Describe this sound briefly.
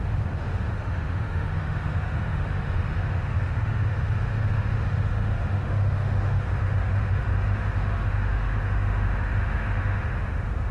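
Hitachi Zaxis 200 hydraulic excavator's diesel engine running steadily with a low rumble while the machine works.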